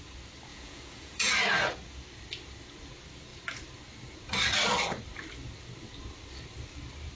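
Stirring vegetables in a pan: two scraping strokes of a spatula against the pan about three seconds apart, with a few light clinks in between.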